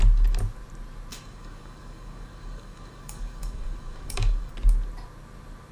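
Computer mouse and keyboard clicks: a handful of separate sharp clicks spaced irregularly over several seconds, the clearest two about four and four and a half seconds in, over a faint steady electrical hum.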